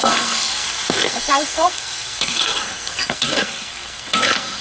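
Shallots, garlic and lemongrass spice paste sizzling in a wok while a metal spatula stirs them, scraping and knocking against the pan several times.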